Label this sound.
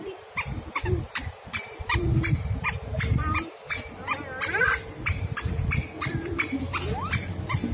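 footsteps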